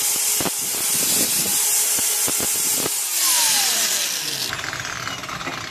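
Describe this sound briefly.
Flex angle grinder grinding the steel head of a rusty blacksmith's hammer: a steady motor whine with the harsh rasp of the disc on the metal.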